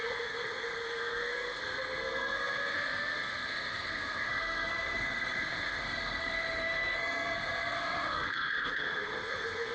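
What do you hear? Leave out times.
Electric go-kart motor whining.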